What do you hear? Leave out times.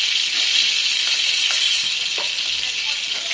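Spices sizzling in hot oil in a steel pot: cumin and mustard seeds, chilli and asafoetida frying as the tempering for kadhi.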